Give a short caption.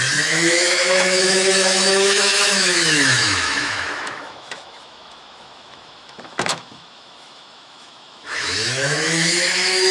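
Electric hand-held sander sanding back the bus roof.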